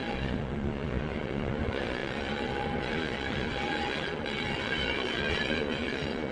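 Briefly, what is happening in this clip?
Three Class 73 electro-diesel locomotives moving slowly along curved station track. A steady low rumble runs throughout, with high wheel squeal from the tight curve.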